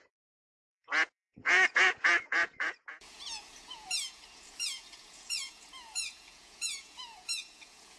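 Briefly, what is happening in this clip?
Canada geese honking: two short runs of loud, evenly spaced honks.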